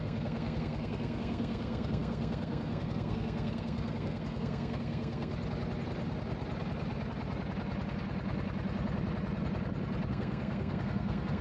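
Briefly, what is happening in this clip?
Motor of a small wooden passenger boat running steadily under way, with a fast, even beat.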